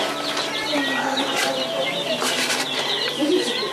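A small bird twittering steadily in quick high chirps, with a few sharp clicks.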